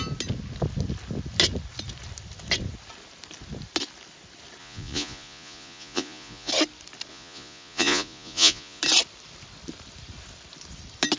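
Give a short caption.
Metal spatula clinking and scraping against a wok in irregular strokes as carrots, onions and egg are stir-fried, over a faint sizzle.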